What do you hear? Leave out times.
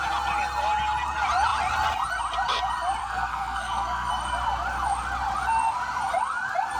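Several fire truck sirens sounding at once: fast yelping sweeps overlapping with slower rising and falling wails. Heard from inside a fire truck's cab over a low engine rumble.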